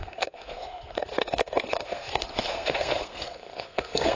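Footsteps crunching through dry grass and twigs while branches scrape and snap against the camera. The result is a string of irregular sharp cracks over a rustling, brushing noise.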